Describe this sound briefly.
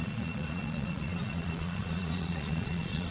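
Steady low rumble with a thin, constant high-pitched whine over it.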